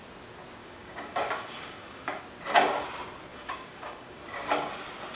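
A height-gauge scriber scratching layout lines across blued steel parts: about six short scrapes and clicks, the loudest near the middle, laid out in pencil-fast strokes with small metal knocks as the parts and gauge are shifted.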